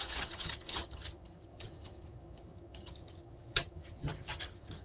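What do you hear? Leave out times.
Foil trading-card pack wrapper being torn open and crinkled by hand, with cards handled on a table: irregular rustles and crackles broken by a few sharp clicks.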